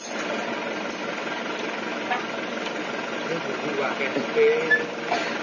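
Diesel engine of a light dump truck idling steadily while the truck stands after unloading, with a single sharp knock just after the start. A man's voice speaks briefly near the end.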